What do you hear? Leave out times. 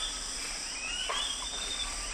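Capuchin and squirrel monkeys feeding in rainforest foliage, with intermittent sharp crackles and rustles.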